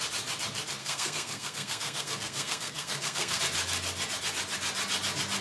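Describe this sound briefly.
Sandpaper rubbed by hand in rapid back-and-forth strokes over a wooden board, sanding a hardened super-glue-and-cotton screw-hole filling flush.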